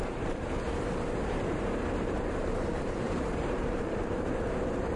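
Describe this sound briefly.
Yamaha FZ-07 parallel-twin engine running at a steady cruise under heavy wind rush on the microphone.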